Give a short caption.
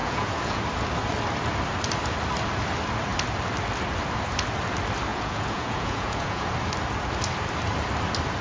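Steady rain falling: an even hiss of many drops.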